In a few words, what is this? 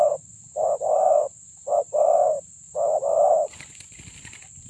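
dove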